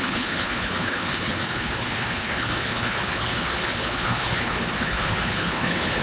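Reverse osmosis water purifier running: a steady hiss of water forced through the system over a low pump hum.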